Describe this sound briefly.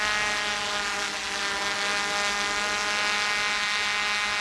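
DJI F450 quadcopter's brushless motors and propellers buzzing in flight, a steady multi-toned whine whose pitch wavers slightly.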